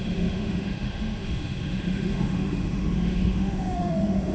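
Steady buzzing hum of a quadcopter camera drone's propellers in flight, with a faint high whine over it. A faint, short falling tone comes in about three and a half seconds in.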